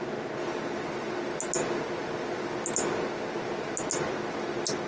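Computer mouse button clicks, mostly in quick pairs, about once a second from about a second in, over a faint steady hum.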